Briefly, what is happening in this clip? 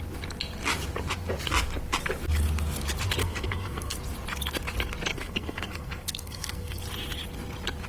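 A person eating, close to the microphone: repeated biting and chewing with crunchy bites.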